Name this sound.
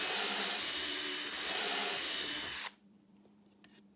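drill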